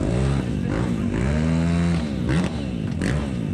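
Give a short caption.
Motocross bike engine running and being revved up and down in a few slow swells, its pitch rising and falling, with a few sharp knocks in between.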